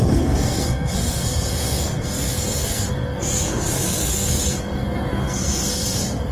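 Low steady rumble of electric commuter trains around a station, with four short hisses a second or so apart.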